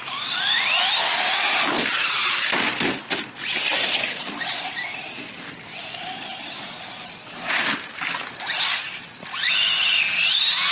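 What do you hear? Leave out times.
Traxxas Slash VXL 4x4 RC truck's brushless electric motor whining, rising and falling in pitch in several bursts as the truck speeds up and slows down.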